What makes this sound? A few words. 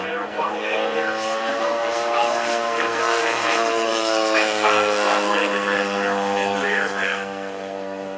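model airplane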